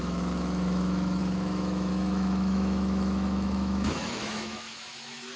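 Texas Speed Brawler Series V8 in a GMC pickup running at full throttle on a chassis dyno, likely on nitrous. Its pitch holds nearly steady and rises only slightly, as if it is on the rev limiter. About four seconds in the throttle snaps shut and the sound drops away to a much quieter engine and roller noise.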